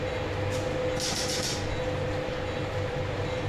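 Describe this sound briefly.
Intracorporeal lithotripter firing at a urinary stone to break it into fragments.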